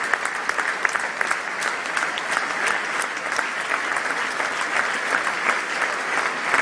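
Large theatre audience applauding: dense, continuous clapping at a steady level.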